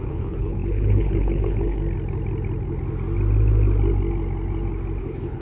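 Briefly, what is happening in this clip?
The supercharged 6.2-litre HEMI V8 of a 2023 Dodge Charger SRT Hellcat Redeye Jailbreak, idling and blipped in about five revs.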